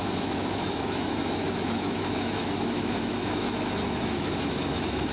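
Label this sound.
model thresher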